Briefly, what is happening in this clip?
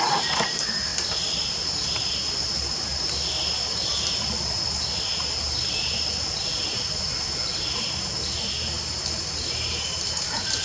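Forest insects.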